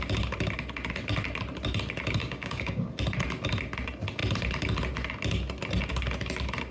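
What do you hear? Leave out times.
Fast typing on mechanical keyboards, a dense clatter of keystrokes.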